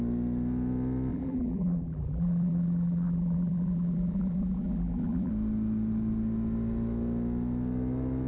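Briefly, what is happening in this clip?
Bajaj Pulsar NS200 single-cylinder engine with an exhaust that gives an inline-four-like sound.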